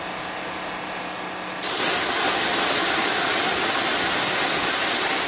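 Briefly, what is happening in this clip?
Jet engine running: a steady rush with a faint low hum.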